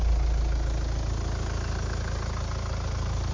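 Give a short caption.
Hyundai Santa Fe's CRDi diesel engine idling steadily, heard up close in the open engine bay with the oil filler cap off.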